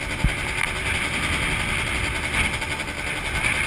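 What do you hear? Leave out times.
Motor scooter engine pulling away and riding.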